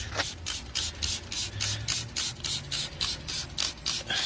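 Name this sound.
spray bottle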